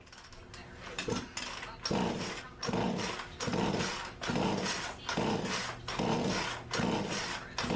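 Poulan Pro chainsaw's two-stroke engine being pull-started by its recoil starter: about ten quick rope pulls in a row, a little under one a second, the engine turning over without catching. The owner puts the failure to start down to flooding with too much fuel.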